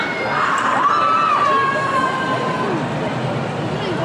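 Riders screaming and shouting together on a swinging pirate-ship ride, with one long, held scream from about a second in that slowly drops in pitch.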